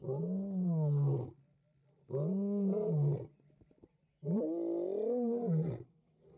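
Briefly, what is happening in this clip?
Male African lion starting a roaring bout.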